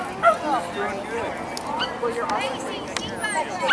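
A dog yipping and whining in short, high, rising and falling cries, the loudest near the start, with people talking in the background.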